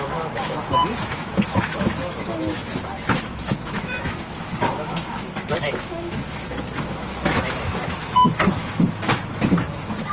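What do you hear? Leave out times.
City bus heard from inside the cabin: the engine runs with a steady low hum under road noise, with clicking and rattling from the cabin.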